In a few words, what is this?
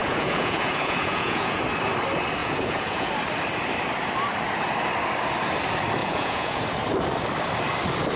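jet aircraft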